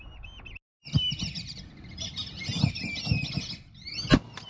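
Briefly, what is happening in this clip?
Whistling ducks calling: repeated bursts of high, arched whistles.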